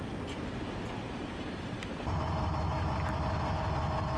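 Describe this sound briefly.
Empty container flat wagons of a freight train rolling past, wheels rattling over the rails.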